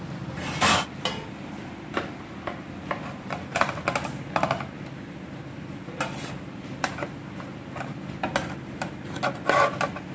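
Metal tongs and cookware clinking and scraping as toasted bread sandwiches are lifted off a pan: a string of irregular clatters, loudest about half a second in and again near the end.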